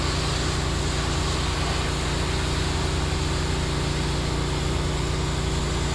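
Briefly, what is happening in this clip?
Fire hose nozzle spraying water into a burning Bobcat skid steer, a steady hiss over the constant drone of a running engine.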